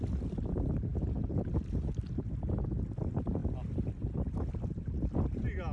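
Wind buffeting the microphone in a loud, steady low rumble, with water splashing and lapping at the rocky shoreline.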